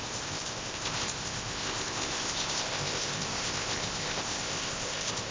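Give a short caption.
Steady rain falling on garden foliage, with many single drops tapping on the leaves.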